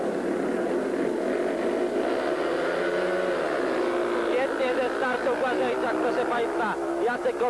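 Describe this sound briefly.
Two speedway motorcycle engines running and being revved before a race start.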